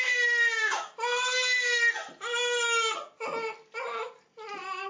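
Infant crying while being bathed. There are three long wails of about a second each, then three shorter, weaker ones toward the end. It is the crying a baby does at first on going into the bath water.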